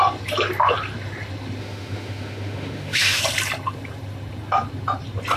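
Water poured from a glass into an aluminium pot of chicken and gravy: a brief splashing pour about three seconds in, with scattered short knocks and splashes before and after it, over a faint steady hum.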